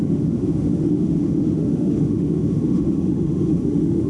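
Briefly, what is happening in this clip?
Steady low rumble of a Boeing 737-300's CFM56-3 engines and airflow, heard inside the passenger cabin.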